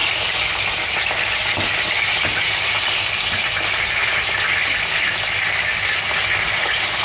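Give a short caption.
A whole red sea bream sizzling steadily as it fries in oil in a nonstick frying pan. A fork and a wooden spatula turning the fish give a few light clicks against the pan.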